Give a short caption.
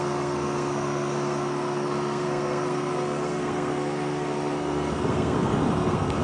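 Small plane's piston engine and propeller droning steadily in cruise, heard from inside the cockpit.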